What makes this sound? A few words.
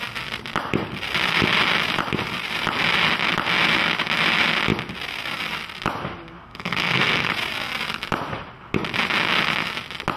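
fireworks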